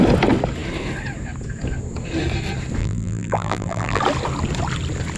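A small largemouth bass is reeled in on a baitcasting reel from a kayak: irregular knocks and splashes as the fish is fought to the boat, then lifted out of the water near the end.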